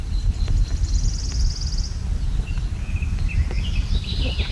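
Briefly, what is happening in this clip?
Woodland ambience.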